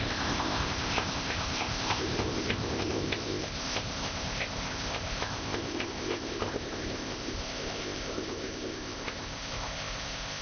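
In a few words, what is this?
rain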